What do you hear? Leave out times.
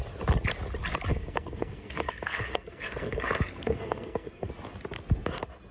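Water splashing and sloshing with irregular knocks and rustles as a landing net holding a landed nigoi is handled in the shallows.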